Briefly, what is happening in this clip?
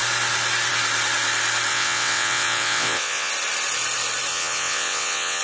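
Short scraping strokes of a putty knife spreading on toast.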